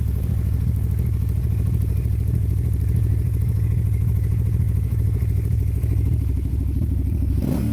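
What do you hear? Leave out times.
1996 Yamaha TRX850's five-valve DOHC parallel-twin engine idling steadily.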